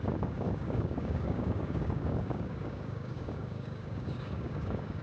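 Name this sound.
wind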